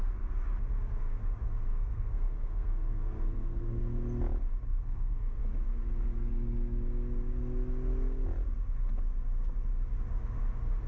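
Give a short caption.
BMW i8's turbocharged three-cylinder engine through a custom exhaust, heard from inside the cabin under a constant low drone.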